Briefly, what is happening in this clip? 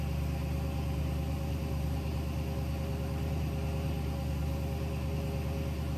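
1973 Ford Bronco engine, fed by a freshly installed Holley Sniper 2 throttle-body fuel injection system, idling steadily.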